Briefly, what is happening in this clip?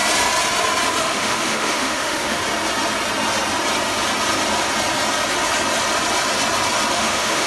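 Handheld sparkler gun firing a fountain of sparks, a steady, even hiss that holds throughout.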